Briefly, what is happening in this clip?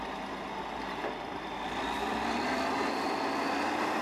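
Diesel engine of an 8x8 Tatra 815 trial truck running under load as the truck crawls through loose sand.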